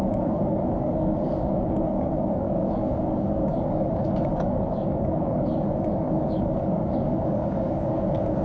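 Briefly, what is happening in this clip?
Steady wind rushing over the microphone of a bicycle-mounted camera, with road and tyre rumble, as the bike rolls along a paved street.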